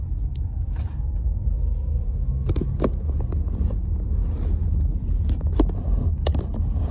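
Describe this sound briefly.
Steady low road and engine rumble inside a moving car's cabin, picked up by a hand-held phone, with scattered knocks and rubbing from the phone being handled.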